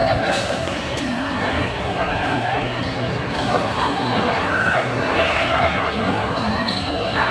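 Badminton rackets striking a shuttlecock a few times, sharp hits that echo in a large hall, with voices calling in the background.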